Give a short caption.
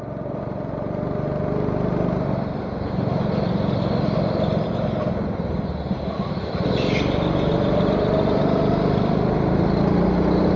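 Go-kart engine heard from onboard the kart, its note rising and falling as the throttle opens and closes through the corners, with other karts running alongside.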